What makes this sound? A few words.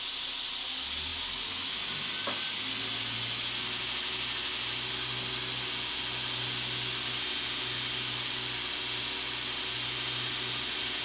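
belt grinder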